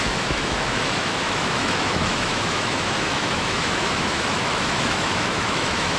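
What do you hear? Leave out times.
Whitewater rapids rushing loudly and steadily right around a kayak running them, the churning water close to the microphone.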